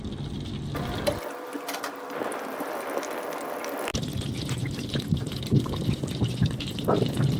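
Stuffed kachoris deep-frying in oil over a medium flame: a faint bubbling sizzle, with a few sharp pops in the second half.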